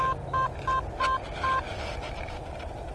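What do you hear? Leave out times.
Nokta Makro Simplex+ metal detector sounding a target.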